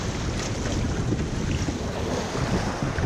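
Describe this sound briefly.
Choppy river waves splashing over rocks and against the hull of an aluminium boat stuck aground on a rocky shore, with steady wind buffeting the microphone.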